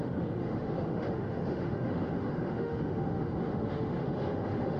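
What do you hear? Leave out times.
Freight train of double-deck car-carrier wagons passing close by: a steady rumble of steel wheels on the rails, with a few faint high clicks here and there.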